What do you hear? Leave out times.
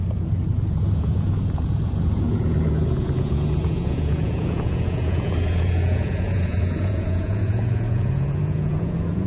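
Car engine running under load, its pitch rising and falling as it revs up and eases off.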